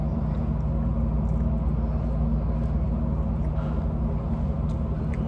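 Steady low machine hum, with a few faint clicks of chewing.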